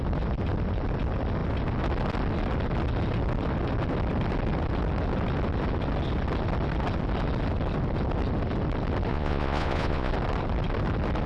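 Speedboat running fast across open water, with heavy wind on the microphone covering everything in a loud, steady rush.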